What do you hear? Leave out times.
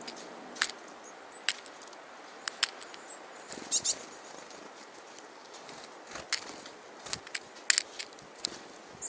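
Small wild birds at a hand feeder, tits and nuthatches, giving scattered short high calls and chirps among sharp little clicks.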